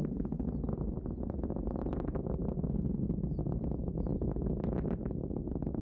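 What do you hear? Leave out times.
A Falcon 9 first stage's nine Merlin engines heard from miles away: a loud, steady deep rumble broken by crackles now and then.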